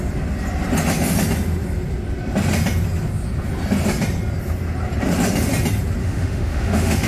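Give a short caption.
Double-stack intermodal container train passing at speed.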